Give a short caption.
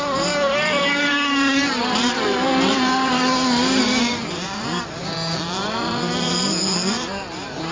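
Several 1/5-scale RC cars' small two-stroke petrol engines racing around a dirt track, their whines overlapping and constantly rising and falling with throttle.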